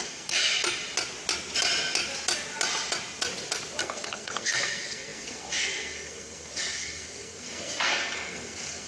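Metal tool tapping the reverse-gear pin into the housing of a Mercedes G221-9 truck gearbox: a quick run of sharp, light taps, about three a second, for the first four seconds or so. After that come four longer, rougher noises about a second apart.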